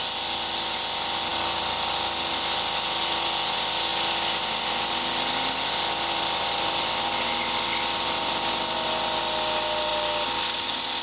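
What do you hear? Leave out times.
CNC milling machine spindle running a 1/8-inch carbide end mill through a brass gear on a profiling pass, a steady high whine over the hiss of the coolant mist spray.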